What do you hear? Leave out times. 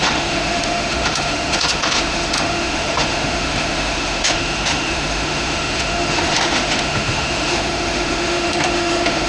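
Irregular light metallic clicks and knocks as a metal computer case frame is handled and repositioned on a milling machine table, over a faint steady hum.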